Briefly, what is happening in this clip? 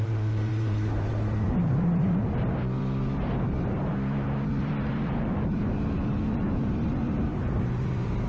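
CFMoto Papio's single-cylinder motorcycle engine running at a steady cruise.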